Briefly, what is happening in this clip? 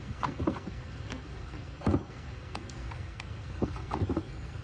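Scattered plastic clicks and knocks as the 180-degree rotating rear handle of a Ryobi 230 mm angle grinder is turned and the tool is shifted in its plastic case; the motor is not running.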